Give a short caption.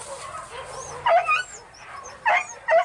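Hunting dogs barking: three loud sharp barks.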